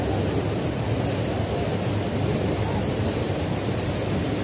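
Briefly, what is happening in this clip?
Insects chirping steadily in the background: a continuous high whine.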